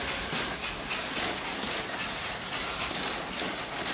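Narrow-gauge steam train heard from its open-sided passenger car: steady running noise of the cars on the track, with occasional wheel clicks over the rails and a hiss of steam.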